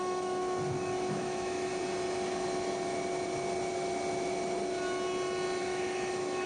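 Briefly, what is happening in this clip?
Maka PE70 CNC router running.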